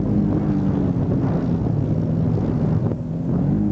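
Polaris RZR 900 side-by-side's twin-cylinder engine running under way on a dirt track. Its pitch sags through the middle, then climbs again as it revs up near the end.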